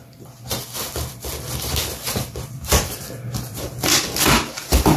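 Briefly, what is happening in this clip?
Knife slitting the packing tape on a large cardboard box: irregular scrapes, taps and rasps of blade on tape and cardboard.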